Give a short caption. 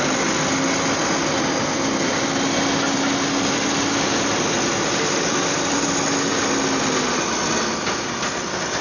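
Heavy truck engines running steadily.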